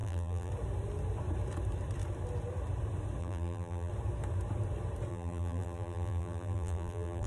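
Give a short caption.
Wooden spatula knocking and scraping against a nonstick frying pan of risotto rice.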